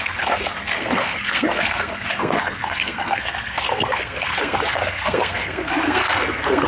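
Footsteps and rustling of brush and plants while walking, an irregular run of crunches and crackles.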